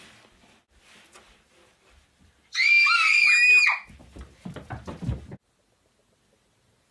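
Several girls scream together for about a second, high and wavering, staged as a fright in a horror film. Thumps and scuffling follow as they scramble back, then the sound cuts off suddenly.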